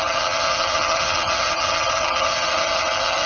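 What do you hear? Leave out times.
Motorized bicycle's YD100 engine running steadily while cruising, a droning note with many overtones.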